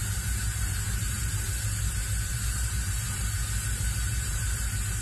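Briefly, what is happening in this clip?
Diesel locomotive engine running with a steady low drone as the train moves along the track, under a steady rushing noise from wind and rolling wheels.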